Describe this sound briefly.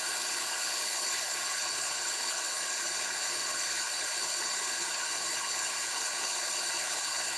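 Lisle drill grinder's electric motor and grinding wheel running at speed, a steady whine that holds unchanged.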